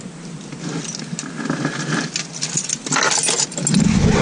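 Keys jangling and clicking as a set that includes a Caterpillar dozer key is picked up and handled, with a louder rattle about three seconds in.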